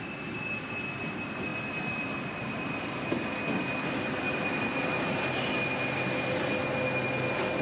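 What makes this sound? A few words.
train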